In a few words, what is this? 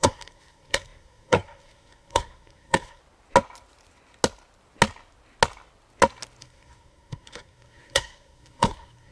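hatchet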